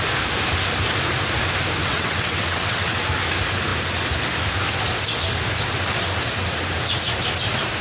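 Ambient background: an even hiss with a constant high-pitched whine, and a few short high chirps about five seconds in and again around seven seconds in.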